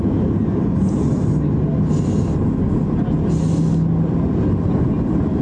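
Boeing 737-800's CFM56-7B engines idling, a loud steady low rumble heard inside the cabin next to the engine, with a few brief hisses.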